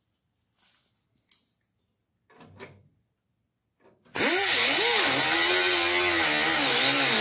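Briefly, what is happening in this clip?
Grinder with a thin cut-off disc slicing through two layers of sheet metal at once, the new cab-corner patch and the truck's old cab metal, to finish the joining cut.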